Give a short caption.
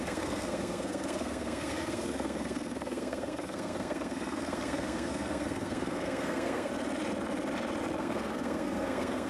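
Helicopter hovering, holding a load on a long sling line. The rotor and engine make a loud, steady noise with an even rotor beat.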